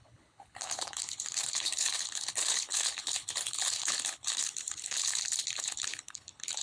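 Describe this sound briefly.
Clear plastic wrapping crinkling as hands crumple and peel it off a small squishy fidget toy, in long stretches broken by two brief pauses.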